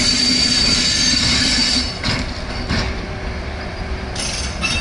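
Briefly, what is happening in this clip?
EF81 AC/DC electric locomotive running light at low speed.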